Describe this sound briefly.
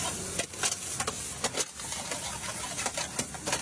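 Steel ladle clanging and scraping against a large wok as fried rice is stirred and tossed, over the steady roar of a gas burner.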